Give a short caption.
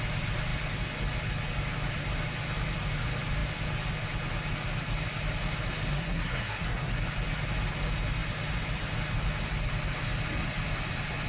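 Home-built 3D printer printing at fine layer height: a steady mechanical hum and whine from its stepper motors and radial blower cooling fan.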